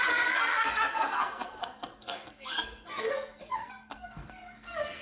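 Women laughing hard: loud, high-pitched laughter at the start that breaks into shorter, quieter bursts of giggling.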